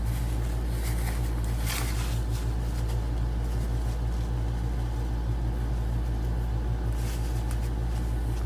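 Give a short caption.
Steady low background hum, with a few faint rustles and taps of hands pressing a glue-soaked paper towel onto cardboard.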